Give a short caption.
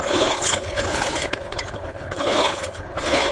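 A few small clicks as a bit is fitted in the pillar drill's chuck.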